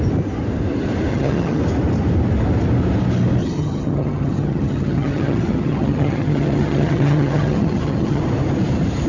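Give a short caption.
Union Pacific double-stack intermodal freight train passing close by: a loud, steady rumble of steel wheels on rail with frequent clicks and spells of high-pitched wheel squeal.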